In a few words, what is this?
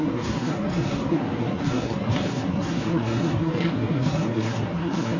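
spray can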